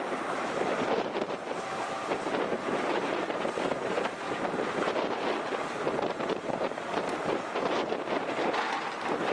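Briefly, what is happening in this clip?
Hydraulic excavators working through a heap of earth and wooden debris: the diesel engines run steadily, with continual crunching and clattering as the buckets dig and sort.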